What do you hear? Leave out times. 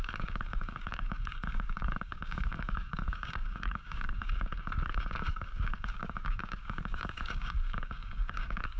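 Mountain bike ridden over a dirt trail: continuous tyre and rolling noise full of small rattles and knocks from the bike, with wind buffeting the microphone as a heavy low rumble.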